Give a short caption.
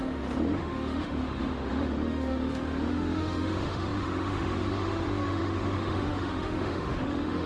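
Dirt bike engine running under load, its pitch rising and falling over and over with the throttle.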